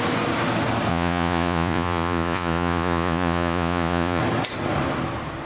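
Airco AC/DC stick welder switched on and running: a steady transformer hum with the rush of its cooling fan. There is a light tick about two seconds in, then a sharper click near the end, after which the running sound begins to die away.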